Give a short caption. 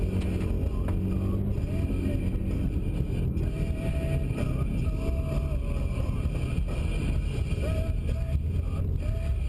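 Subaru WRX's turbocharged flat-four engine heard from inside the cabin, revving up and falling back again and again as the car is driven hard through slides, over a steady low rumble from the drivetrain and tyres.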